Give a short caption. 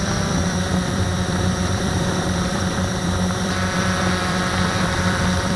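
Blade 350 QX quadcopter's four electric motors and propellers whirring steadily in flight, heard close up from aboard the drone.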